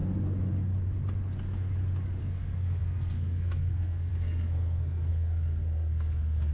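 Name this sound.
train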